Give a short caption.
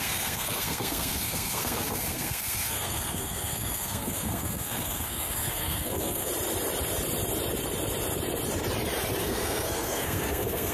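Oxy-fuel brazing torch flame hissing steadily as copper refrigerant line joints on a walk-in cooler compressor are brazed.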